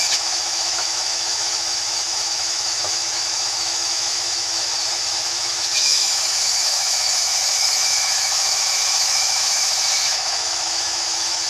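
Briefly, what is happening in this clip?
Sawmill band saw running and cutting through a large wood slab, a steady high-pitched hiss over a lower motor hum. The hiss swells and eases several times.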